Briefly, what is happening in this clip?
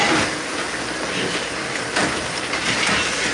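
Kitchen clatter from out of sight: a few separate knocks and thuds.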